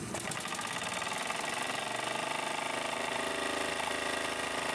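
Bowman Pioneer model marine steam engine starting, about a third of a second in, after its flywheel is flicked by hand. It then runs fast: a rapid, even patter of exhaust beats over a steady hiss.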